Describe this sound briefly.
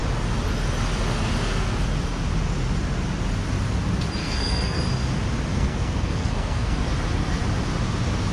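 Steady city road traffic: engines and tyres running past in a continuous low rumble.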